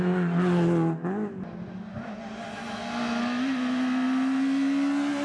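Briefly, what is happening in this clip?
Rally cars at full throttle.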